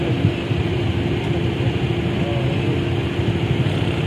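Motorcycle and scooter engines idling in a waiting crowd: a steady low rumble with a constant tone over it and faint voices in the background.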